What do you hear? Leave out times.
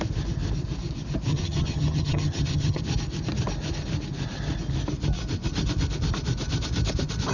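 Cloth rag scrubbed back and forth along a painted steel bicycle frame tube, rubbing off sticker glue with petrol: a steady rubbing with occasional sharp knocks.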